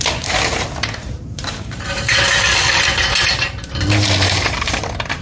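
Wood pellets poured from a metal scoop into a steel stove feed tube, rattling and clattering against the metal in two bursts with a short pause between them.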